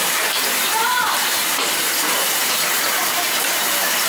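Kitchen background noise: a steady hiss like running water, with faint voices and a sharp click a little under two seconds in.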